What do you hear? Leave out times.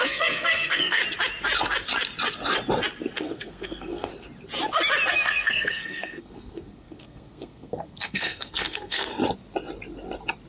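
Close-up biting and chewing of watermelon: wet crunches and mouth clicks.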